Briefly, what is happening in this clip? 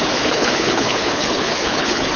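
Steady recorded rain: an even, unbroken hiss of falling rain.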